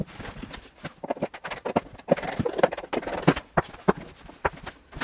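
Irregular knocks and taps of wood on wood as an engineered oak worktop panel is handled and set on a wooden desk frame, with a stretch of scraping and rubbing in the middle.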